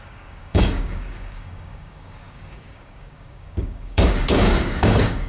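Mallet blows on a steel punch, driving the bearing shaft out of a Polaris Outlaw ATV's rear wheel carrier, whose needle bearings are believed stuck. One sharp blow comes about a second in, then a quicker run of four or five blows from about four seconds on.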